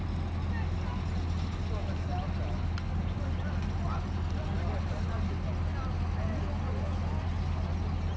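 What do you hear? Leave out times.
Steady low drone of a heavy vehicle engine running at idle, with men's voices talking in the background and a few faint sharp cracks.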